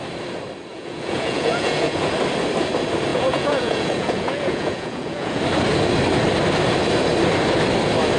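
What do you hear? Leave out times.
Empty coal hopper cars of a freight train rolling past close by: a steady rumble and clatter of wheels on the rails.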